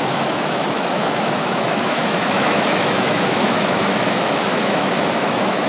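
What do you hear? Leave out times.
Ocean surf breaking on a sandy beach: a steady rushing wash of waves that swells a little now and then.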